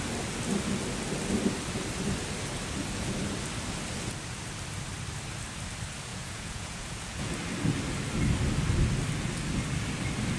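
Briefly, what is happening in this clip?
Thunder following a nearby lightning flash over steady rain.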